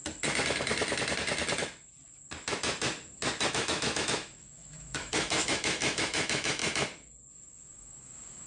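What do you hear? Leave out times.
A rusty metal part of an old electric angle grinder rapped hard and fast against the steel jaw of a bench vise, metal on metal, in about a dozen short runs of quick knocks with brief pauses between them.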